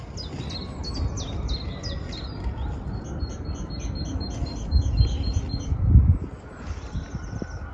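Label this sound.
bird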